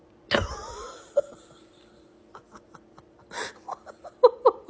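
A pet on a sofa gives a sudden loud, wheezy huff about half a second in. Scattered soft clicks follow, then a run of short squeaky sounds in the last second or so.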